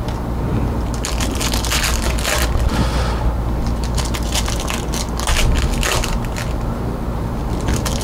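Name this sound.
foil wrapper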